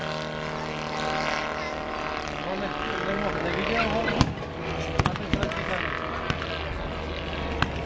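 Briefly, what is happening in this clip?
Radio-controlled model airplane engine buzzing in flight.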